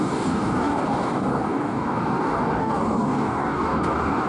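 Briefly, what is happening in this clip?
Road traffic passing: a continuous hum of motor vehicles that swells and fades several times as vehicles go by.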